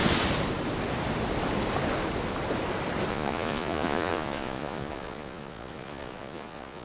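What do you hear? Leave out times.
Ocean surf rushing and washing as waves break, a steady noise that slowly fades out to silence.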